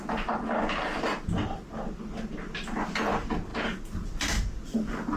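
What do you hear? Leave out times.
Hands working at the pipe fittings of a hot water service: irregular clicks, taps and knocks of fittings and tools being handled, with a few louder knocks.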